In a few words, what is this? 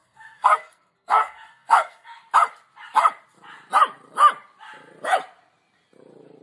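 dog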